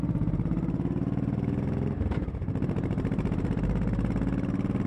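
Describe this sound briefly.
Honda Shadow 1100 V-twin motorcycle engine running.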